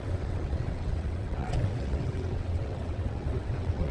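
Steady low rumble of wind and rough water around a small boat, with a single light click a little under two seconds in.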